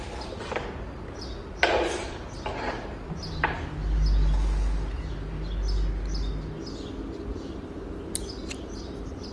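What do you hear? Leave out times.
Outdoor ambience with birds chirping and scattered short clicks and knocks.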